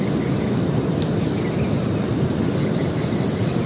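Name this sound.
ambience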